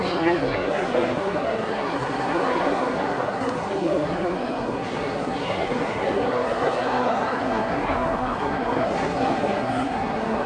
Small hall ambience at Opole main train station. There was a large group of people at the moment of recording. Gear used: Sony PCM-D100.